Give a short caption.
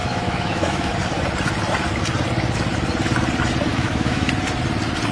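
A steady low rumble throughout.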